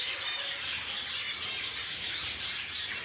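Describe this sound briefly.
Many caged breeding birds, finches among them, chirping and squawking all at once in a dense, unbroken chorus of calls.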